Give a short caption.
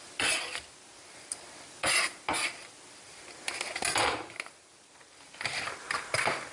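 Scattered separate knocks and clicks of a kitchen knife and a plastic bowl being handled on a wooden cutting board and stone counter.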